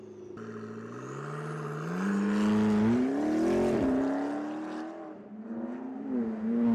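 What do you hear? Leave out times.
McLaren 650S twin-turbo V8 running through an aftermarket Fi valved catback exhaust with catless downpipes.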